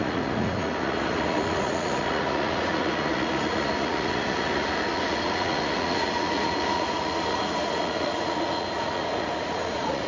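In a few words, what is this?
freight train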